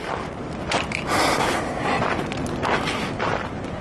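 Hiker's footsteps on a stony dirt trail, at a walking pace, with a few sharper clicks of stones underfoot.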